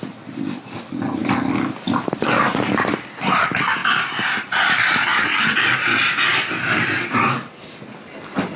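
British Bulldog growling as it wrestles and chews a plush toy cow in play. The rough growls build over the first few seconds, are loudest midway, and fade near the end.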